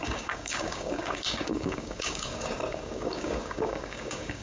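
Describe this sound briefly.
Close-up eating sounds of fufu and slimy okra stew eaten by hand: wet chewing, with frequent short mouth clicks and squelches of the sticky food.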